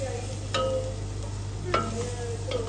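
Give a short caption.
Wooden spoon stirring and scraping diced onion in melted butter in a stainless steel stockpot, with irregular knocks against the pot and a light sizzle: onion being sautéed until translucent. A steady low hum runs underneath.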